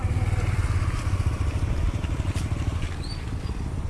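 A motor vehicle engine running steadily at low revs: a low, evenly pulsing rumble.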